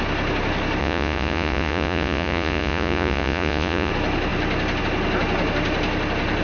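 Fire truck's diesel engine idling: a steady, even low running.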